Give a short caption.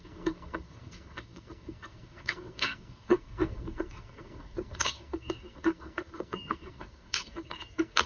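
Close-miked chewing of soft food: wet mouth sounds with frequent sharp lip smacks and tongue clicks, irregularly spaced.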